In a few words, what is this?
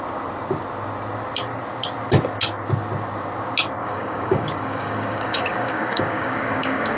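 clicks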